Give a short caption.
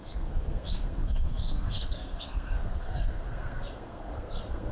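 Wind buffeting the microphone in gusts.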